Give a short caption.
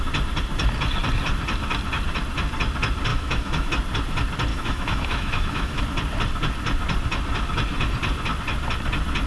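A boat's motor running under way, with water and wind noise and a fast, even ticking throughout.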